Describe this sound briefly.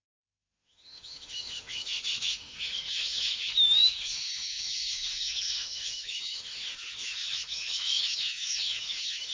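Baya weavers chirping and chattering.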